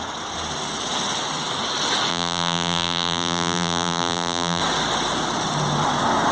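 GoGo Bird remote-control flapping-wing toy bird whirring as it flies close by. The whir grows louder after about a second and a half and fades near the end.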